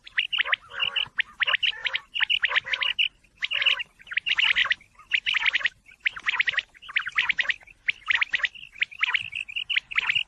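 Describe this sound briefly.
Common quail calling: quick bursts of sharp, high chirping notes, repeated over and over with only short gaps between them.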